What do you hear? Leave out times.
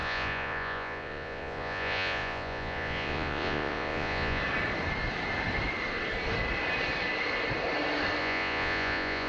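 Twin J79 turbojet engines of an F-4EJ Kai Phantom II running at taxi power as the jet rolls past.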